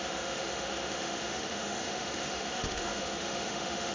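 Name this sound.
chainsaw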